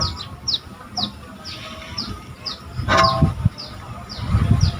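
A bird repeating a short, high, falling chirp about twice a second, faint, with a brief louder call about three seconds in and faint low thumps.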